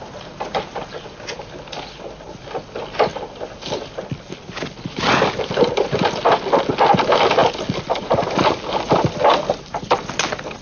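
Hoofbeats of several horses walking on a snowy road, ridden and drawing a wagon. The irregular clip-clop grows louder about halfway through and fades near the end as they pass.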